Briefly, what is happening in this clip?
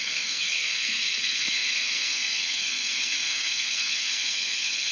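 Outdoor yard hydrant running, its water hissing and spraying into a metal tub of seed-starting soil.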